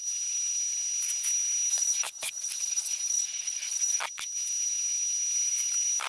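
Gas-shielded MIG welder tack-welding sheet steel: four pairs of brief sharp crackles about two seconds apart, over a steady hiss with a thin high whine.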